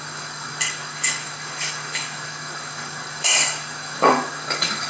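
Kitchen clatter of utensils and glass jars being handled: a few light ticks, then a sharp knock about three and a half seconds in and a second one a moment later, with small clicks near the end, over a faint steady hum.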